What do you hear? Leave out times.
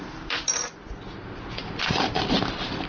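Kitchen handling sounds in scattered bursts of clicks and clinks: a screw-top jar of sun-dried tomatoes being opened and emptied into a bowl of marinade, with utensils knocking against the bowl.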